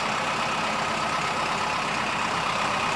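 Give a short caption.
Compact tractor's diesel engine running steadily under load as it drags a 6,000-pound boiler on wooden skids by chains.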